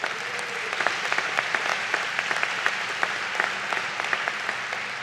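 Large seated audience applauding, many hands clapping at once; the applause builds in the first second and tapers off near the end.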